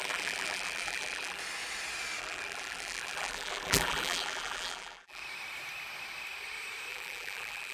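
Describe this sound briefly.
Gas torch flame hissing steadily as it heats the thin tin-plate hull of a toy submarine, with a few sharp metallic clicks.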